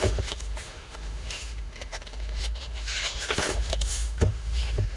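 Paper and card rustling with a few light knocks as printed photos are handled and shuffled; the sharpest knock comes near the end.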